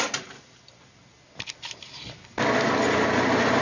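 A few light clicks, then a metal lathe suddenly starts sounding about two and a half seconds in, running steadily with a hum and gear whine while it turns down a soft lead bar with a carbide tool.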